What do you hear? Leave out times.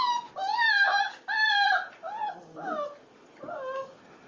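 Five-and-a-half-week-old F1b Goldendoodle puppies whining and crying in a run of high, arching cries.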